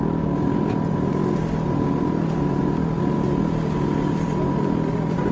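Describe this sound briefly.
Steady machine drone from tyre-shop equipment, running unchanged throughout.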